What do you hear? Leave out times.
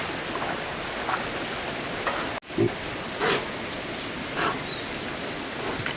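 Insects in a steady high-pitched chorus, with scattered short clicks.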